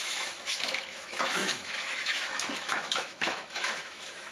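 Rustling, crackling and light clatter of thin wood veneer sheets being handled and set down, in a run of short, irregular knocks.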